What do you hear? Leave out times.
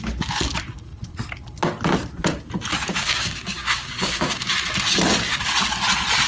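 A 7-week-old English Bulldog/Pit bull mix puppy eating dry kibble from a plastic bowl on a tile floor: a dense run of crunching and small clicks, with several louder knocks of the bowl and scattered kibble.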